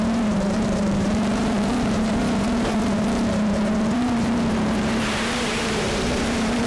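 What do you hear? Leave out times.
FPV quadcopter's brushless motors and propellers whining loudly on the onboard camera.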